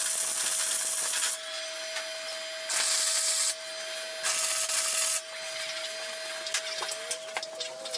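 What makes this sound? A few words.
welding arc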